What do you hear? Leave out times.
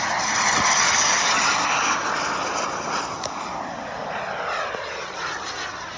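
Kingtech K-260 turbine of a large RC jet in flight, a loud rushing jet whine. The jet passes, its pitch falls, and it fades steadily as the jet climbs away.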